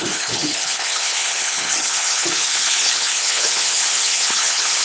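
Steady sizzling hiss of potatoes and spice paste frying in oil in a pan as the water added to the masala cooks off, with a few faint soft taps.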